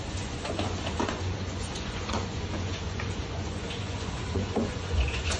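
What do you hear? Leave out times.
Nigella seeds (kalo jeera) frying in hot oil in a pan, giving a handful of scattered crackles and pops over a low steady hum.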